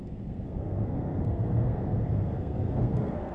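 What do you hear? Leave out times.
Wind rushing over the camera microphone from the airflow of a tandem paraglider in flight. It is a loud, deep buffeting that surges and eases irregularly.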